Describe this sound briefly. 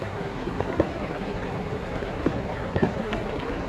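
Heavy rain falling steadily on a tent tarp.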